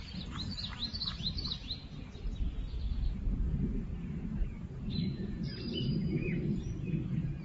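Birds chirping in quick runs of short, down-slurred notes, twice, over faint low outdoor background noise.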